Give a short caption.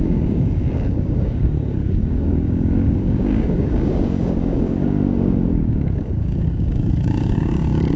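Honda 450 motocross bike's single-cylinder four-stroke engine revving hard and easing off again and again as it is ridden round the track.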